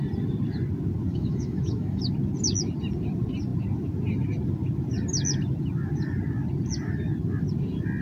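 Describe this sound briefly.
Birds chirping and calling faintly, many short scattered calls, over a steady low outdoor rumble.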